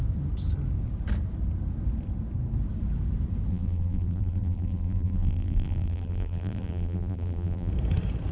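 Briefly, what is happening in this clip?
Steady low road and engine rumble of a Mercedes-Benz car driving, heard from inside its cabin.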